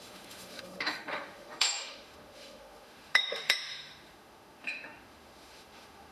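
Steel press tooling (an adapter plate and a bearing-race driver) being lifted off and set down on the rear hub: a few dull metal knocks, then two sharp ringing clinks in quick succession about three seconds in, and a lighter clink about four and a half seconds in.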